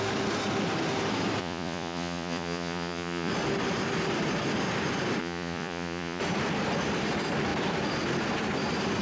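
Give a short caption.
WDG-4 diesel-electric freight locomotive and its train of wagons running past.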